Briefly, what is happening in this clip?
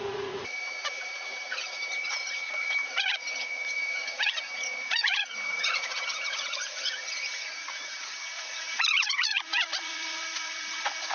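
Woodworking-shop power tools running, a steady high whine with a few brief sliding high-pitched squeals.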